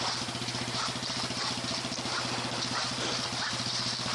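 Footsteps crunching through leaf litter on a muddy track at a steady walking pace, about three steps every two seconds, over the low, steady running of a quad bike's engine.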